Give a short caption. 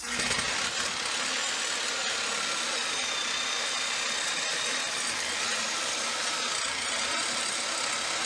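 Reciprocating saw (Sawzall) with a fresh blade running steadily as it cuts into a wooden bulkhead.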